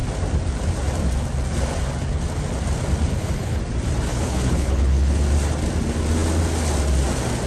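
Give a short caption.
Heavy rain on a moving car, heard from inside the cabin, over tyre and road rumble on a soaked road.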